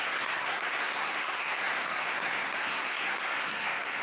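Audience applauding steadily, the clapping easing off a little toward the end.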